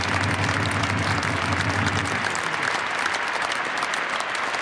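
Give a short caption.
A large stadium crowd applauding: dense, continuous clapping from the stands.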